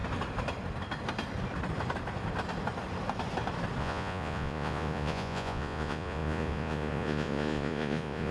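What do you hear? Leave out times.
Diesel-hauled container freight train on the move.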